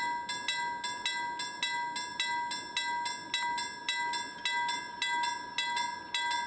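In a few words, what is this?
crossing bell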